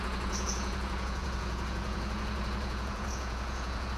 Morgens in einer kleinen Seitenstraße der Fußgängerzone. Ein Müllwagen mit laufendem Motor wird beladen und fährt weiter.
early in the morning, a garbage truck in the narrow road, loading and driving away
Projekt - Stadtklang//: Hörorte - topographic field recordings and social ambiencesrecordings and social ambiences
Essen, Germany, May 2011